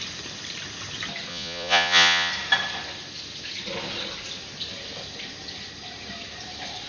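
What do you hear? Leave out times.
Kitchen tap running into a stainless steel sink while dishes are washed, with a few sharp clinks of plates.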